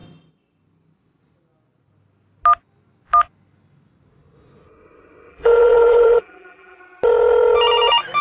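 Two short telephone keypad beeps, then a phone ringing in two tones of about a second each with a pause between, and a faster trilling ring starting near the end.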